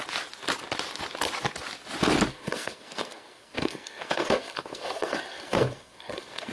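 Shrink-wrapped cardboard trading-card boxes being handled and set down on a table: a series of dull knocks, the loudest a little after two seconds in and again at about four and a half and six seconds, with lighter handling noise between.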